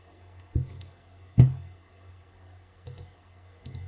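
A few scattered, separate clicks typical of a computer mouse being used at a desk. The loudest is a sharper knock about one and a half seconds in, and there is a softer low one just before it.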